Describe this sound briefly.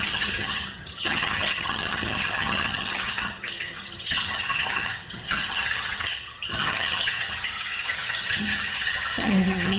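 Tap water running and splashing as a face is rinsed off with handfuls of water after a gel cleanser, with a few brief breaks in the flow.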